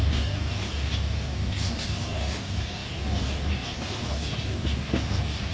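Marker pen writing on a whiteboard: faint, irregular squeaks and scratchy strokes over a low steady hum.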